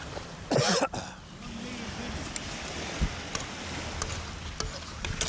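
A man coughs once, sharply, just under a second in. A few light clicks follow at irregular intervals over a steady noisy background.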